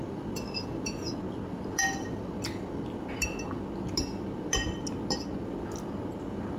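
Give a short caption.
Metal cutlery clinking and tapping against a ceramic dinner plate in scattered, irregular clinks, over a steady low background hum.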